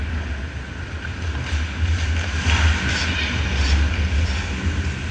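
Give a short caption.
Ice hockey play.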